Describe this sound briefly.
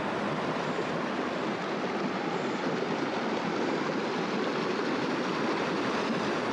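River water rushing.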